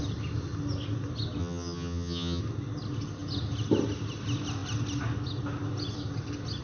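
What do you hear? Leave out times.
Birds chirping.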